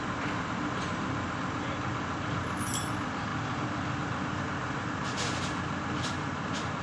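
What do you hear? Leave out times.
Heavy diesel engine of a 180-tonne crane running steadily while the crane swings a car body into position. A few brief sharp sounds stand out.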